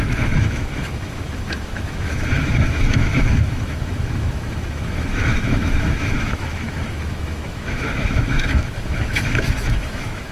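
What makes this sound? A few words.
fishing reel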